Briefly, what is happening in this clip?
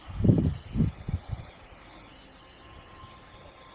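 Aerosol spray-paint can hissing in long spurts that stop and start several times.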